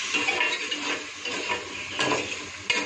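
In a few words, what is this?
ladle stirring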